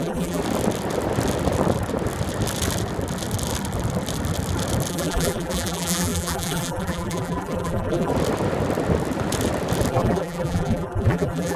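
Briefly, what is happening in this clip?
Wind buffeting the microphone and tyres rumbling on asphalt as a bicycle coasts fast downhill, the bike rattling over the road surface.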